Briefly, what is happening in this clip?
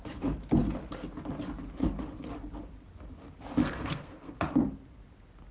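Metal spoon stirring shaving foam into glue in a stainless steel bowl: irregular scrapes and clinks of the spoon against the bowl.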